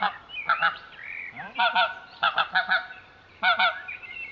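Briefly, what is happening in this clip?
Pinkfoot Hammer pink-footed goose call sounded by coughing into it, the hands closed a little around it for the deep tones.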